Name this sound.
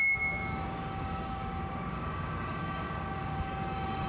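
press brake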